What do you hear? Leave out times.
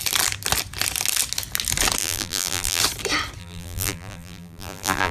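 Foil wrapper of a Pokémon booster pack being torn open and crinkled by hand.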